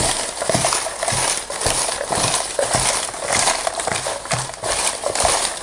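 Hands stirring and rummaging through a box of folded paper slips, paper rustling with an irregular run of small crinkles and light taps.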